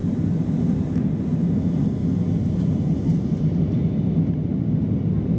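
Steady cabin noise of an Airbus airliner climbing after takeoff: jet engines and rushing air heard from inside the passenger cabin, an even low rumble.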